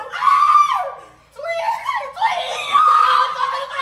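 Several people screaming and shrieking in loud, high-pitched yells mixed with laughter, in two bursts with a short lull about one and a half seconds in.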